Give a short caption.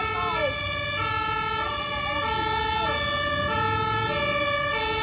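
German two-tone fire engine sirens (Martinshorn) alternating steadily between a low and a high tone, with two sirens overlapping out of step as the trucks pass.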